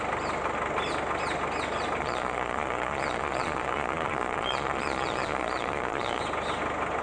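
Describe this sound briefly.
Remote-control toy road roller running steadily over gravel.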